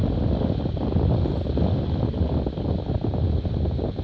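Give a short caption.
Wind buffeting the microphone in a steady low rumble over the rush of water and spray along the hulls of an F18 catamaran sailing fast.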